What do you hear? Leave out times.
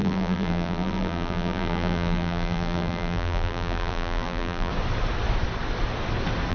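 Outboard-powered boats running at speed through rough inlet water.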